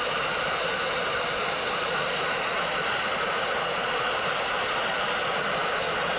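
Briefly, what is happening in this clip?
Dustless wet-abrasive blaster spraying crushed-glass media through its nozzle onto a brick wall, a steady, loud hiss of air, water and grit stripping cement-backed paint.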